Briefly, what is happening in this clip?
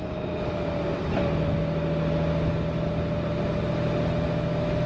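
Honda Gold Wing DCT's flat-six engine running steadily at cruising speed, heard from the rider's seat with road and wind noise.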